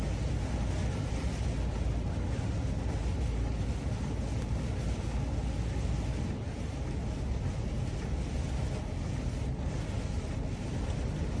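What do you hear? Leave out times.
Steady low rumble inside a truck cab cruising at motorway speed: engine and tyre noise on a wet road.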